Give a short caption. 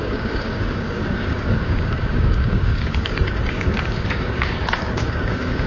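Steady low rumble of wind and travel noise on a camera moving along a road.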